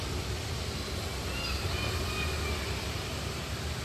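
Street ambience: a steady low rumble of motor traffic, with a few faint short high tones near the middle.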